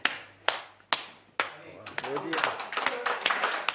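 Small audience applauding in a room: a few single claps, then clapping from several people from about halfway in, with a man's voice calling out during it.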